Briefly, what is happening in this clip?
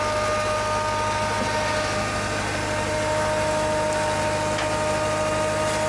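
Vintage cable-operated crawler power shovel's engine running steadily while the machine digs and raises its dipper, with a whining tone from its drive and winch gearing that changes pitch a few times as the dipper is worked.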